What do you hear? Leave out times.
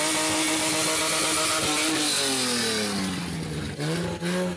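An old SUV's engine, running with the bonnet open, is revved repeatedly from the driver's seat. It climbs and drops several times.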